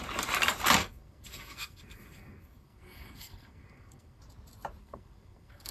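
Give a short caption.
Craft knife scraping and cutting into the wooden planking of a model ship's hull to open a gun port, with scattered clicks and knocks of small tools being handled.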